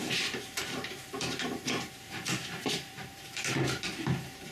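Irregular clicks and light metallic clinks of an Einhell biscuit joiner's metal and plastic parts being handled and taken apart by hand, with a sharper knock near the end.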